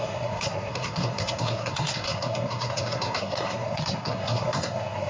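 Typing on a computer keyboard: a quick, irregular run of key clicks that starts about half a second in and stops near the end.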